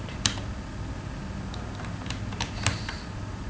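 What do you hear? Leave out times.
Typing on a computer keyboard: keystrokes come singly and in short irregular runs, over a steady low hum.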